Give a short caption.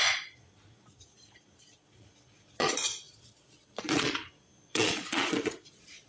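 The clear plastic jar of a Geepas blender being handled, knocked and clattered against its base in five short bursts; the blender motor is not running.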